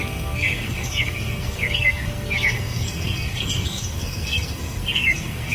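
Small birds chirping, short quick chirps several times a second, over a steady low rumble.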